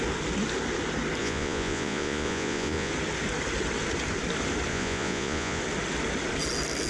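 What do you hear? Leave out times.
A small river flowing steadily over shallow riffles, with an even, unbroken rush of water.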